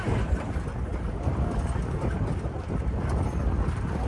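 Open-sided shuttle vehicle driving, its engine and road noise a steady loud rumble, with wind buffeting the microphone through the open sides.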